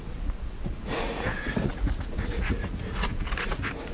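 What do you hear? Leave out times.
A climber panting while scrambling up rock, with irregular scrapes and knocks of gloved hands and boots on the stone.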